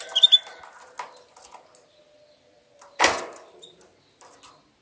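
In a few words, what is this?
canary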